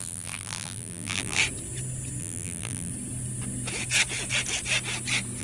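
Folding pruning saw cutting through a dead log, the blade rasping back and forth. A few scattered strokes, then a quick run at about four strokes a second from about three and a half seconds in.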